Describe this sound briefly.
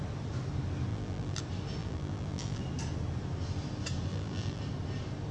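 A hand rubbing and mixing crumbly flour in a stainless steel tray, with rustling scrapes against the steel and a few light clicks. Under it runs a steady low machine hum.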